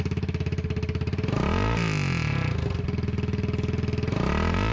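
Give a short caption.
Icebear Champion 125cc single-cylinder four-stroke mini bike idling steadily through its aftermarket My Trail Buddy exhaust.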